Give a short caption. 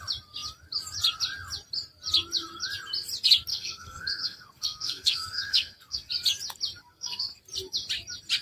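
Several birds calling in a dawn chorus.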